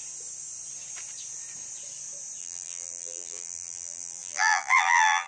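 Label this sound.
rooster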